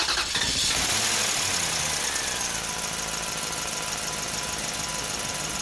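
Truck engine starting: a fast rattle of cranking for about a second, then the engine catches and runs steadily, its pitch dropping as it settles.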